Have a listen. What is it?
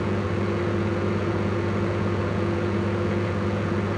Sound effects > Objects / House appliances
DOORAppl BEEPAppl MACHAppl Microwave Oven
Operating a domestic microwave oven. Open and clos the door, set the timer, start it, wait till the timer ended the open the door once more. Recorded with a Zoom H6e and processed in Reaper.
cooking, kitchen, timer, opening, door